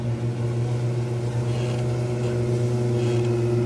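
Motorboat engine running at a steady speed, a constant drone that grows slightly louder toward the end.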